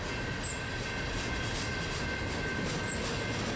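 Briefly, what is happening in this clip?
Freight train cars rolling past steadily, wheels clicking over rail joints at a slow, even rhythm. A steady, high wheel squeal rings over the rumble throughout.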